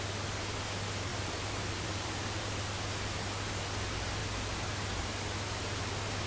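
Steady hiss with a low, even hum: room tone with no distinct sound events.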